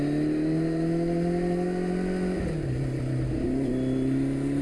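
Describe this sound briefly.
Turbocharged Suzuki Hayabusa's inline-four engine pulling through the gears.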